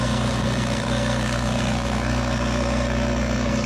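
Stationary engine power unit of an irrigation well, running steadily at constant speed while driving the well pump through its driveshaft and gearhead.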